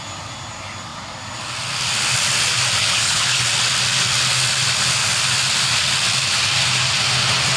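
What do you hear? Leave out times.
Twin turboprop engines of an ATR 72-600 airliner running, propellers turning, as a steady low drone with a hissing wash.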